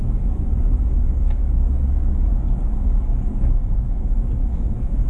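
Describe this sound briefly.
A car driving slowly: a steady low rumble of engine and road noise.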